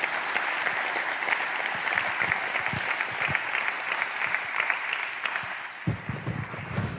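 Audience applauding: a steady patter of many hands clapping that thins and dies away about five and a half seconds in. A few dull low thumps follow near the end.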